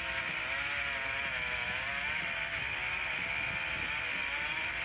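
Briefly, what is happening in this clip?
Chainsaw running hard while cutting a tree, its engine pitch wavering up and down.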